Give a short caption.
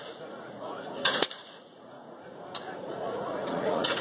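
Gunshots on a shooting range: about a dozen sharp single reports at irregular intervals, some in quick pairs, from more than one shooter.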